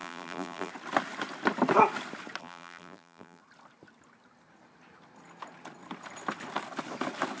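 A dog pawing and stomping in shallow water in a plastic paddling pool, a rapid run of splashes. The splashing stops for about two seconds a little before the middle and then starts up again.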